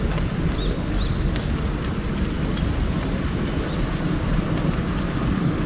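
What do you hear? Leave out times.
Steady outdoor ambience: an even hiss of light rain on wet ground over a low wind rumble on the microphone.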